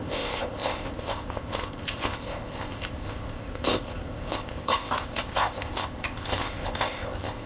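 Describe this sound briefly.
A person chewing and crunching food close to the microphone: raw salad vegetables and spicy papaya salad with chicken feet, with many sharp, irregular crunches.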